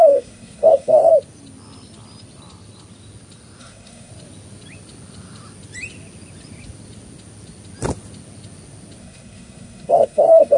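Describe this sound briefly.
Spotted dove cooing: short, falling, throaty coos in quick groups.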